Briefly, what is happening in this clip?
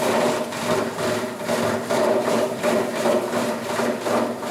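Small electric plastic shredder running, its blades chopping waste plastic packets into flakes of 2 to 4 mm: a steady motor hum under a fast, continuous rattle of cutting.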